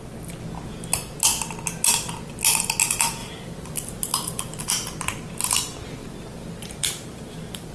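Snow crab leg shells being cracked and snapped open by hand and teeth: a run of sharp, crisp cracks from about a second in to about six seconds, then two more lone snaps near the end.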